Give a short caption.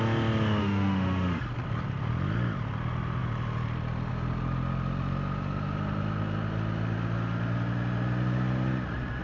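Triumph Street Triple 765 RS inline three-cylinder engine running at low speed in traffic.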